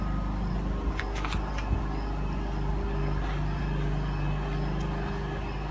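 Steady low motor hum, holding the same pitch throughout, with a few faint clicks.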